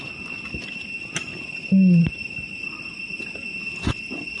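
Insects droning on one steady high pitch, with a few sharp clicks of dry leaves and twigs underfoot and a brief voiced murmur about two seconds in.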